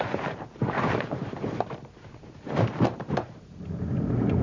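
Rustling of football shoulder pads being pushed into a nylon sports bag, with a few sharp knocks about three seconds in. About four seconds in, a car engine starts to run steadily, heard from inside the cabin.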